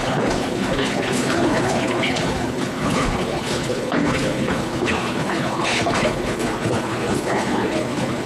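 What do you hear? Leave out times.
A horse's hoofbeats in the dirt footing of an indoor arena as it canters a jumping course.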